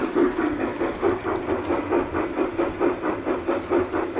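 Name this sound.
model train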